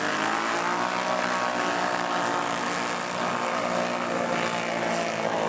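Several ATV engines running hard at high revs as the quads churn through a mud pit, a steady mix of overlapping engine notes.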